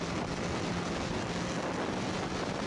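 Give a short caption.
BMW S1000R's inline-four engine running under way.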